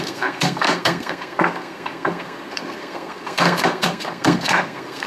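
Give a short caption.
Wire potato masher pounding soft avocado on a plastic cutting board.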